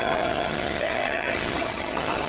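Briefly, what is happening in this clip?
Badminton rackets striking a shuttlecock during a doubles rally: several sharp hits echoing in a large sports hall.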